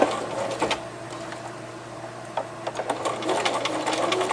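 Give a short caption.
Electric sewing machine stitching a seam with back-tacking at the ends.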